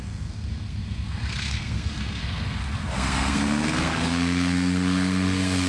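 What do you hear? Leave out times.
A Piper Super Cub's propeller engine running at high power.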